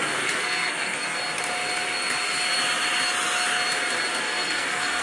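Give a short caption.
Shark DuoClean stick vacuum running steadily while pushed across a tiled floor: an even rushing hiss with a steady high whine.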